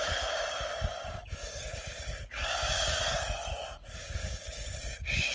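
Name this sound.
breathing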